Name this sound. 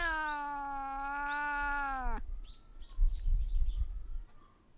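cat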